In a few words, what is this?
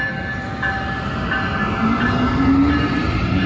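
train horn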